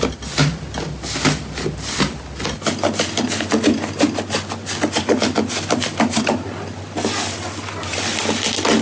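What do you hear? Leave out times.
Hands pressing and kneading thick slime, giving dense runs of sharp crackling pops as trapped air bursts.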